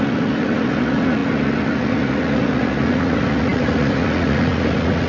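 Steady low hum with a hiss over it, unchanging throughout.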